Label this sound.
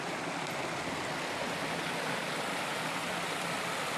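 stream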